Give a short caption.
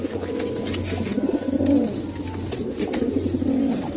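Domestic pigeons cooing continuously, several low coos overlapping without a break.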